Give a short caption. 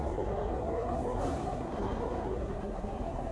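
New York City subway G train running through a tunnel, heard from inside the car: a steady rumble of wheels on rails.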